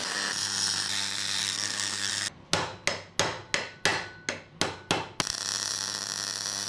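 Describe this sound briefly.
MIG welder crackling as it welds up the gaps between pie-cut sections of a thin-wall steel exhaust downpipe.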